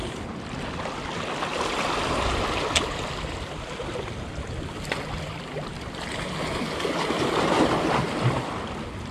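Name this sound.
water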